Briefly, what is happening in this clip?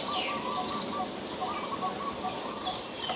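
Animal calls.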